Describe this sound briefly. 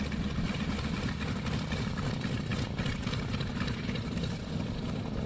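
Grumman FM-2 Wildcat's Wright R-1820 nine-cylinder radial engine running steadily at low taxiing power, its propeller turning.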